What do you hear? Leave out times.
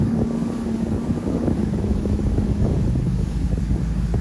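Jet ski engine running steadily at speed, its pitch wavering slightly, with water rushing against the hull and wind on the microphone.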